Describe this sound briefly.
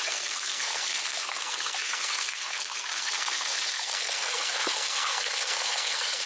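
Running water, a steady trickling flow.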